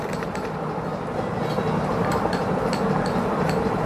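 A small plastic spoon stirring a wet paste in a glass bowl: soft scraping with faint scattered clicks against the glass, over a steady low background hum.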